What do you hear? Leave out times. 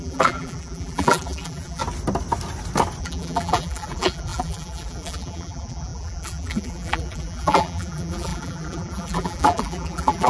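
Split firewood pieces knocking against each other as they are stacked by hand into a wooden bundling frame.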